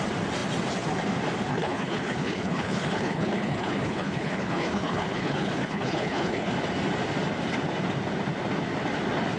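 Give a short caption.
A steam-hauled goods train's wagons rolling past, their wheels giving a clickety-clack over the track with scattered sharper clicks.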